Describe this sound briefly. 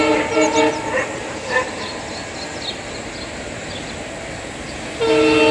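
Air horn of a WDP4B diesel locomotive sounding a chord of several tones.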